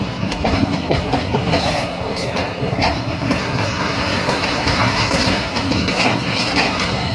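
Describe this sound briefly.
Passenger train coach rolling slowly into a station: a steady rumble of the running gear with irregular sharp clicks of the wheels over rail joints.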